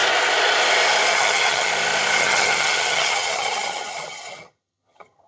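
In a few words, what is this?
miter saw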